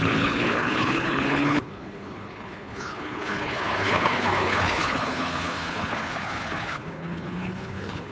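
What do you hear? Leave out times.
Porsche 911 Carrera 4S's 3.6-litre flat-six engine and exhaust in several drive-by passes, the pitch rising as the car accelerates past. The sound changes abruptly between passes.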